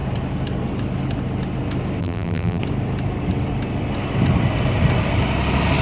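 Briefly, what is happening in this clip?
Vehicle engine hum and road noise.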